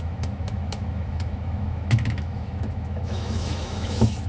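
Kitchen tap running briefly, for about a second past the middle, with a sharp knock before it and another as it stops. Light clicks and a steady low hum lie underneath.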